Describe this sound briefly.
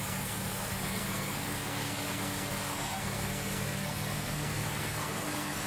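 Several wood crushers (sawdust-making machines) running together, crushing waste wood sticks into sawdust.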